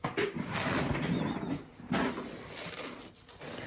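Handling noise at the work table: a knock, a second or so of scraping and rustling, then a second knock about two seconds later followed by more quieter scraping.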